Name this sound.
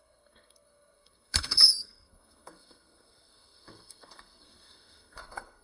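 knocks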